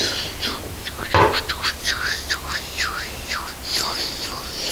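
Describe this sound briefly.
A person whispering in short bursts.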